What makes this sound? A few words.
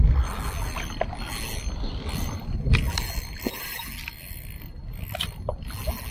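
waves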